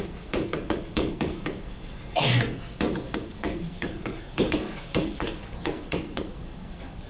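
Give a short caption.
Stylus tapping and clicking on an interactive whiteboard while equations are handwritten.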